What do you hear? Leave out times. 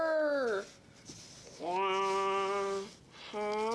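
A child's voice imitating Godzilla's roar in long, steady held cries.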